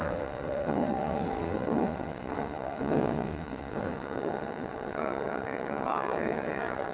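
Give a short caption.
Kintetsu 23000-series Ise-Shima Liner express running at speed, heard from the driver's cab: a steady rumble of wheels on rail with clacks as the wheels pass over rail joints.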